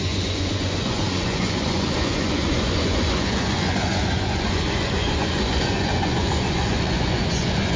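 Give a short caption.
Freight train passing close by: a steady loud run of tank cars and autorack cars over the rails, with wheel clatter.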